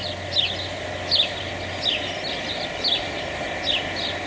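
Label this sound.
train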